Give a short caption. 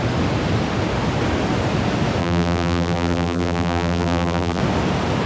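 Steady outdoor rushing noise, even and unbroken, heaviest in the low range, with no birdsong or other distinct sounds standing out.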